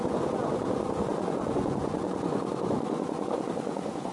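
A steady motor drone with a fast, even flutter.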